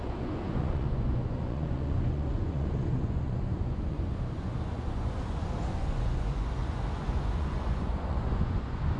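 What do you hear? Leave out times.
Wind on the microphone and the rumble of a car driving.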